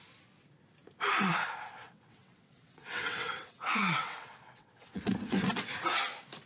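A woman crying: a few heavy, shaky sobbing breaths and gasps, each sliding down in pitch, with a quicker cluster of breaths about five seconds in.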